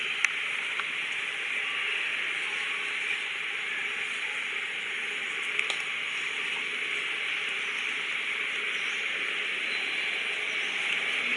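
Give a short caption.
Steady high-pitched drone of insects in a forest, even throughout.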